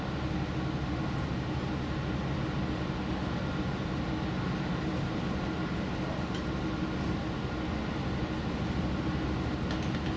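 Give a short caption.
Diesel limited express train running steadily along the line, a continuous rumble with a steady engine and drive hum and a few light clicks from the wheels and car body.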